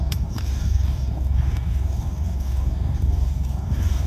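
Perkins diesel engine of an old canal cruiser idling steadily with a low, even rumble, running sweetly after years unused. One sharp click comes about a third of a second in.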